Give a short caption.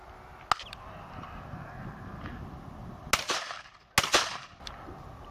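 Shotguns firing at driven game birds.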